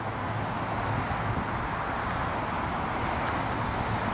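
Steady road traffic noise: an even hiss with a low hum underneath, getting a little louder about a second in.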